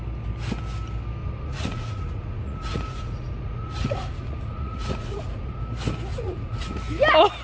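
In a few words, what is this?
trampoline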